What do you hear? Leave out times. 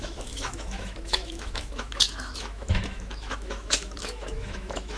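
Close-miked eating sounds: fingers squishing rice and curry together on a plate, with wet chewing and lip smacking in many irregular clicks.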